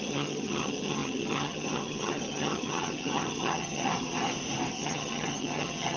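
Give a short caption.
Handheld butane torch hissing steadily as its flame is passed over wet acrylic paint to pop surface bubbles.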